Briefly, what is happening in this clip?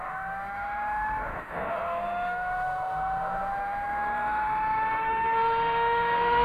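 A high-revving car engine accelerating hard, its pitch climbing steadily with brief drops at gear changes.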